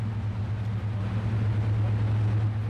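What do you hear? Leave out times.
Class 55 Deltic diesel locomotive standing at idle, its two Napier Deltic two-stroke engines giving a loud, steady low drone.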